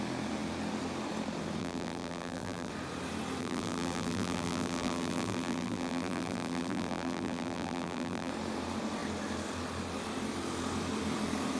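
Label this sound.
race car engine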